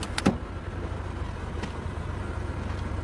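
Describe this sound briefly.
Steady low rumble with a few sharp clicks and knocks.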